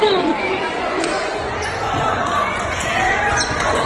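Spectators chattering in a large echoing gymnasium, with a voice close by at the very start and a few sharp knocks of a volleyball being hit.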